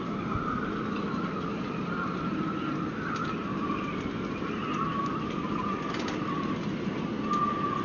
Ved Fjorden, Struer, Dänemark - singing ropes marina Struer
The singing of the ropes of the sailboats in the marina of Struer in the strong wind
iPhone 11 ambeo binaural sennheiser